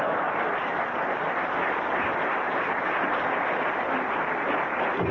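Theater audience applauding, a dense, steady patter of many hands clapping.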